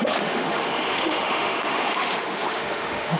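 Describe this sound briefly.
Creek water running steadily.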